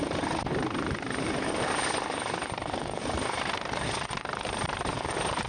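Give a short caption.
MH-139A Grey Wolf helicopter hovering low, its twin turboshaft engines and rotor running steadily, with a thin, high steady whine over the rotor noise.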